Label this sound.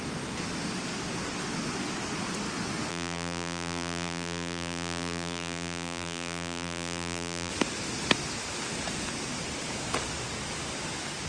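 footsteps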